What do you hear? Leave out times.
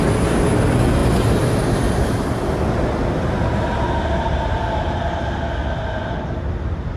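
Chiba Urban Monorail suspended train passing.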